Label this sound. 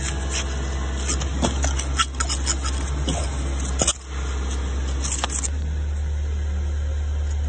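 jointing tool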